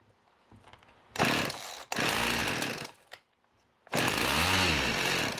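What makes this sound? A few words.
chainsaw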